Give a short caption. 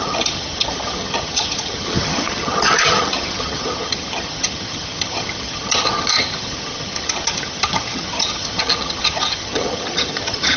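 Small, irregular metallic clicks and ticks of screws being picked up, set and turned into the aluminium top rail of a Browning Buck Mark Contour pistol, with soft handling scrapes between.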